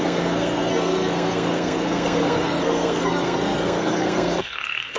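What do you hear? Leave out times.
Small engine of a portable water pump running steadily.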